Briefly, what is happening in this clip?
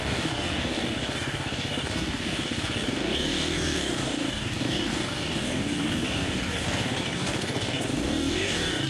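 KTM EXC-F 250 single-cylinder four-stroke enduro engine, revving up and falling back over and over as the dirt bike is ridden over rocks and steep dirt, with a few short knocks from the bike on the rough ground.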